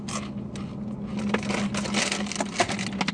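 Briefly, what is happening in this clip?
Crunching of Takis Fuego rolled tortilla chips being chewed, in short irregular crackles, over a steady low hum.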